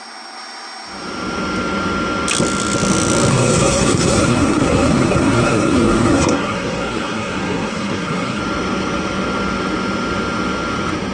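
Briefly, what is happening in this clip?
Gas furnace package unit trying to fire: a motor starts running.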